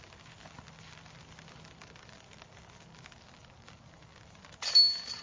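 About four and a half seconds in, a disc golf putt strikes the hanging chains of a metal basket. There is a sudden, loud jangle of chains that rings briefly and fades as the disc drops into the basket.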